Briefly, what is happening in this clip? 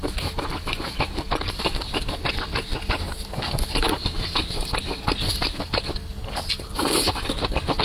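Close-miked chewing and biting of sauce-coated fried skewers: a steady run of wet, sticky mouth clicks and small crunches, with a few louder bites standing out.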